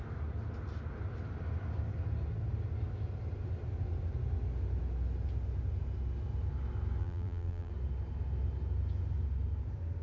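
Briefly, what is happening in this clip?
Volvo B7TL bus's 7.3-litre D7C diesel engine and ZF six-speed automatic driveline heard from the upper deck while under way.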